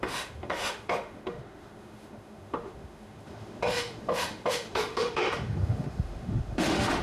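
Knife scraping and knocking chopped parsley off a wooden cutting board into a metal frying pan: a few scrapes at first, then a quick run of strokes after a short pause, and a louder clatter near the end.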